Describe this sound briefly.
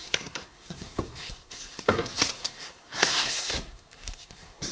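Cardboard box and packing foam being unpacked by hand: rustling and scraping of foam and cardboard, with scattered knocks and thumps as pieces are lifted out and set down.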